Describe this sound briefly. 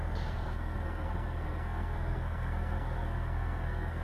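Cessna 172 engine and propeller running at low taxi power, heard through the headset intercom as a steady low hum that shifts in pitch a couple of times.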